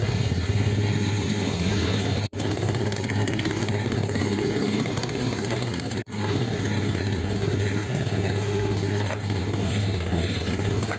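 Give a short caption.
A boat engine running steadily at a low, even pitch.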